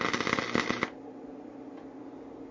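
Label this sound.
MIG welder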